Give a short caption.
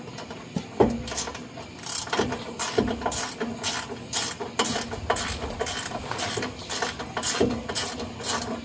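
Hand ratchet with a 14 mm socket clicking in quick repeated strokes, tightening the spring-loaded flange bolts of a car's axle-back exhaust.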